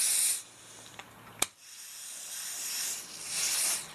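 Aerosol lubricant spray hissing onto a stuck universal-joint bearing cap: a short loud burst at the start, a sharp click about one and a half seconds in, then a longer spray that builds over about two seconds.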